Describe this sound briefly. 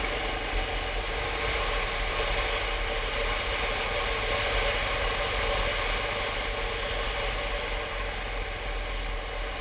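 Yamaha Ténéré motorcycle engine running at a steady cruise, with wind and road noise.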